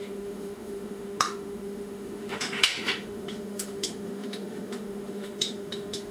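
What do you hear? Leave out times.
Compressed air hissing through the pneumatic valve and cylinder of a desktop vertical injection molding machine.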